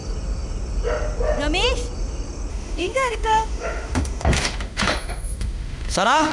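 Several sharp knocks on a wooden door in the second half, mixed with brief voices.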